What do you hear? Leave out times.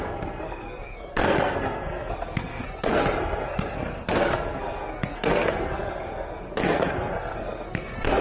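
Fireworks display.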